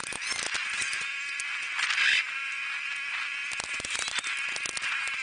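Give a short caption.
Steady high-pitched insect buzzing.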